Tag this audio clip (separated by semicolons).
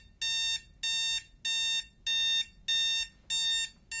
ambiance; clock; field-recording